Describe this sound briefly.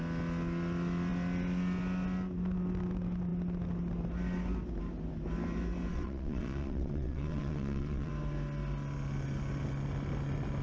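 Four-cylinder dirt-track race car's engine running hard, heard from inside the cockpit.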